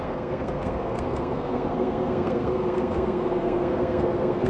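O-scale three-rail model freight cars rolling along the track: a steady rumble of wheels on rails with a few faint light clicks, slightly louder near the end.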